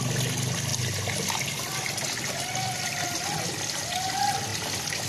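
Steady splashing and trickling of water running into a koi pond, with a low hum that fades out about a second in.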